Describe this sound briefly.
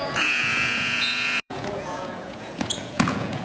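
Gym sound of a basketball game: a basketball bouncing on the hardwood floor with other sharp knocks and footfalls, and players and spectators calling out.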